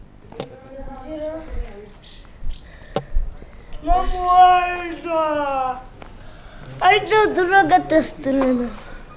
Buzludzha, Bulgaria, Drone
In front of the ruin of Buzludzha there are visitors who talk, birds chirping, but after a while a strange sound becomes audible, like a swarm of bees, but in fact it is a drone from two people from Switzerland (as I got to know later) that I could not see